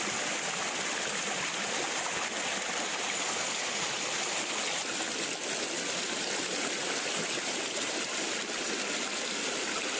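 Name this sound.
stream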